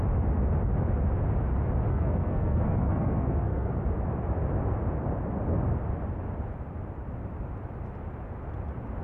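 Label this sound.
lava fountain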